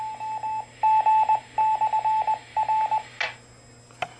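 Repeater's Morse code call-sign identification heard through the Baofeng UV-5RE handheld radio's speaker: a steady beeping tone keyed in dots and dashes. It ends about three and a half seconds in with a short, sharp crackle, and a faint click comes a little later.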